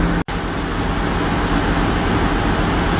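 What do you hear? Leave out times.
Class 56 diesel locomotive, Ruston-Paxman 16-cylinder engine, idling with a steady low drone.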